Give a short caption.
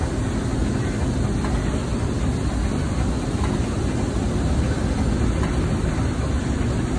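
Fuel dispenser running while it pumps petrol into a car, a steady even noise that does not change.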